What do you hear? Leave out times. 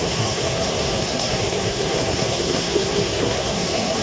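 Steady whooshing air and machinery hum of HVAC equipment running in a mechanical room, with a steady mid-pitched tone that breaks off briefly a few times. A few faint knocks sound over it.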